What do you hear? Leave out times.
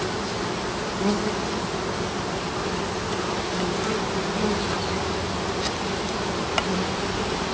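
Honey bees buzzing in flight around a newly installed package hive: a faint, steady hum, with single bees' buzzes now and then standing out above it.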